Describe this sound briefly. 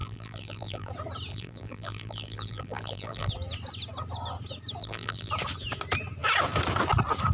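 Flock of free-range hens and roosters clucking and calling as they crowd round to be fed.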